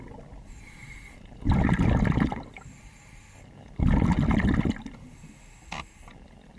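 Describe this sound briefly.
A diver breathing underwater through a regulator.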